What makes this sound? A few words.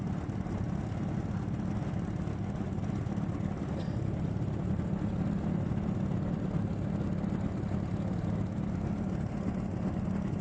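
outboard motor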